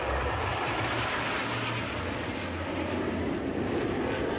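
Formation of aerobatic jet aircraft flying a display overhead, their engines making a loud, steady, rushing roar that fades slightly towards the end.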